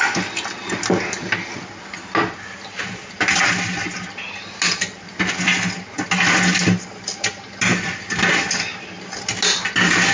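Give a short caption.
Wooden spoon stirring thick stew in a metal pot.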